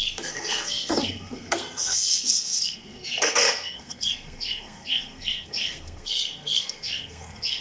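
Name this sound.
spatula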